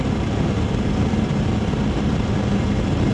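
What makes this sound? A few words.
gas burner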